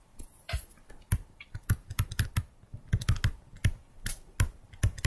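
Stylus pen tip tapping and clicking on a tablet screen during handwriting: a run of irregular sharp clicks, a few a second.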